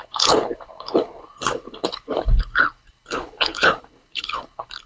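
A person chewing a mouthful of Rap Snacks honey-barbecue truffle potato chips: irregular crisp crunches that thin out near the end.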